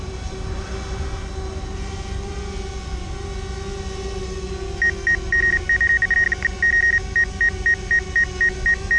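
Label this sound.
drone warning beep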